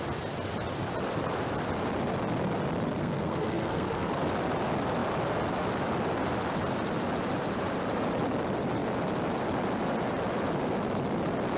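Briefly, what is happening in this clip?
Helicopter running steadily, its rotor and engine noise heard from on board as a dense, even din.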